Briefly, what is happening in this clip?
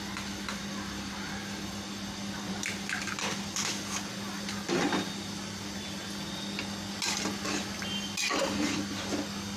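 Metal utensils clinking and knocking against cooking pots.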